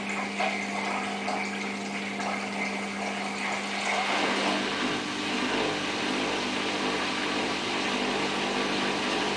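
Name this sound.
washing machine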